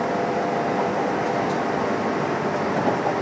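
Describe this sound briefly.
Kintetsu 8800 series electric train running between stations, a steady rolling rumble with a level whine and a few light knocks from the track.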